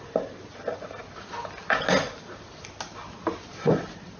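Metal hand tool working upholstery staples out of a wooden chair seat board: scattered sharp metallic clicks and clinks, the loudest pair about one and a half seconds in.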